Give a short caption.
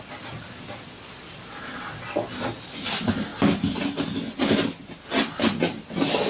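Hand chisel paring and tapping wood out of a shallow routed recess in the edge of a tulip poplar door.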